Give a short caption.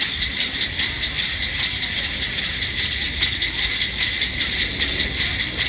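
Steady, rapidly pulsing chirring of insects.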